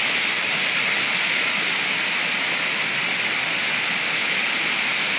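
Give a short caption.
A waterfall pouring over a rock ledge: a steady, even rush of falling water.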